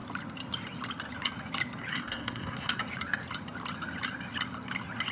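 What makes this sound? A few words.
spoon stirring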